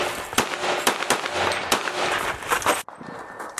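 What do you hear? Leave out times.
Semi-automatic pistol fired rapidly, shots coming in quick pairs and short strings with brief pauses between.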